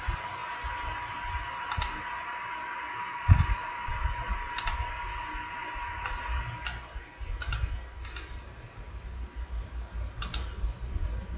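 Computer mouse clicks, about eight of them spaced a second or so apart, some heard as a quick press-and-release pair, over a faint steady hum with a thin steady tone.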